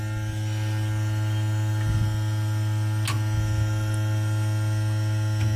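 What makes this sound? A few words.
fuel pump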